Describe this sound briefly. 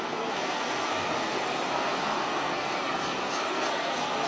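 Steady rushing of surf breaking on the shore below.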